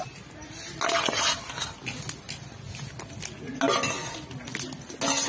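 Metal spatula knocking and scraping against a steel bowl and steel kadai as fried brinjal pieces are pushed into yogurt curry. There are several sharp metallic knocks: a clatter about a second in, and the loudest knock about three and a half seconds in, which rings briefly.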